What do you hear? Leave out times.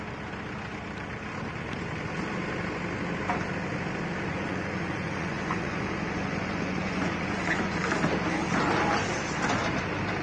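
Diesel engines of a backhoe loader and a tracked excavator running steadily under load, with a few sharp metallic knocks as the machines work.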